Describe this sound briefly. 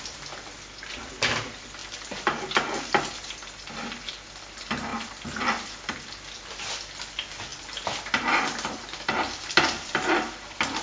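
Eggs sizzling in a non-stick frying pan on a gas hob, with a utensil scraping and tapping in the pan and the pan knocking on the burner grate.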